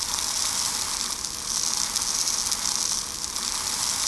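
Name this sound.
noise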